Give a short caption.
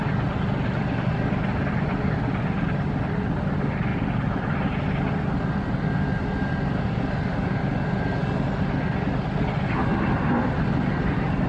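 Inland motor tanker's diesel engine running with a steady low drone as the vessel sails past, over a constant rush of noise.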